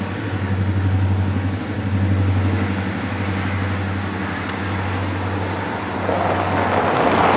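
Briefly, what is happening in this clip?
Norfolk Southern diesel freight locomotives running past with a steady low engine drone.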